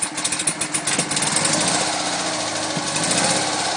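1958 BMW R50's air-cooled flat-twin engine running steadily with a rapid, even firing beat on its first start after restoration. It gets a little louder from about one and a half seconds in, then holds steady.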